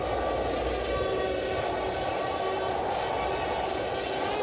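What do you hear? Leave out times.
A steady mechanical hum carrying a faint, slightly wavering high whine.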